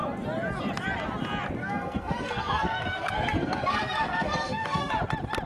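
Sideline spectators yelling and cheering during a play, many high voices overlapping at once.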